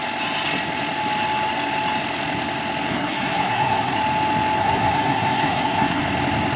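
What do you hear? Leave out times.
John Deere 5100R tractor's diesel engine running steadily under load while pulling a two-furrow reversible plough through the soil.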